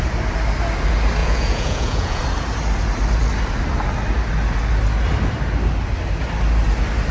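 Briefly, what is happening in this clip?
Steady city traffic noise with a heavy low rumble, swelling now and then as vehicles pass.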